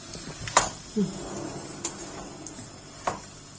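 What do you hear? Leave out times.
Wooden spoon stirring chopped vegetables in a stainless steel pot, clacking irregularly against the pot's side.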